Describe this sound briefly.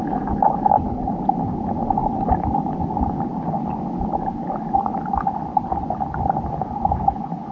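Underwater sound picked up by a GoPro in its waterproof housing on a sandy lake bed: a steady muffled hum with many small scattered clicks and taps.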